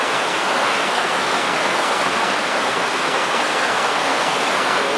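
Shallow rocky forest stream flowing over stones and a small cascade: a steady, even rush of water.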